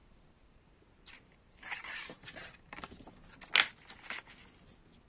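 Folded paper cassette insert rustling and crinkling as it is turned over and spread flat, starting about a second in, with one sharp crackle about two-thirds of the way through that is the loudest sound.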